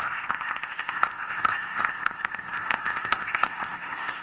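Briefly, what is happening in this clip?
Mountain bike riding down a dirt forest trail, heard from a bike- or helmet-mounted camera: a steady rushing noise with many clicks and knocks as the bike rattles over the bumps.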